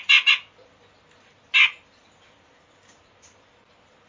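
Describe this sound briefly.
Caged cucak jenggot Medan, a bearded Alophoixus bulbul, calling in loud harsh bursts of chattering.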